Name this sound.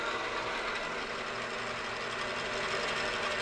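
milling machine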